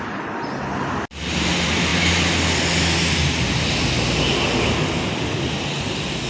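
Steady drone of an engine, heard with outdoor background noise. The sound drops out for an instant about a second in, then returns louder, the low engine hum at its strongest.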